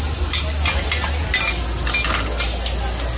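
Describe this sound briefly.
Metal spatulas scraping and clacking on a large flat black griddle pan while green-mussel pancakes (hoi tod) fry and sizzle in oil.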